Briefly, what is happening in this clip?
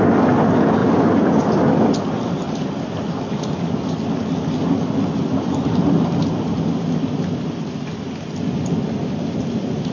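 Thunder rolling over steady rain.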